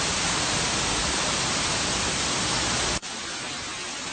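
Steady, even rush of a tall waterfall's falling water. About two and a half seconds in, it drops a little quieter and loses some of its low rumble.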